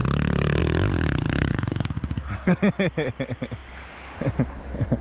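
Dirt bike engine revving hard under load for about two seconds, then falling off into a few short, uneven revs and sputters before dropping back.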